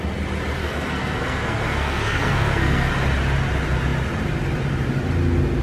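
Steady low rumble with an even hiss that grows a little louder about two seconds in, with no bird calls heard.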